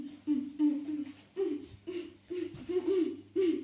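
A high, child-like voice making a quick run of short hooting, sung syllables, about two a second, some dipping in pitch, over a faint steady hum.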